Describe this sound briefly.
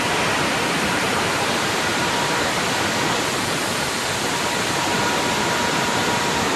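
Large 890 kW diesel generator set running steadily at speed.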